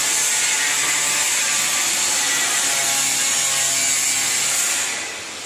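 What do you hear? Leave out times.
Workshop machine noise.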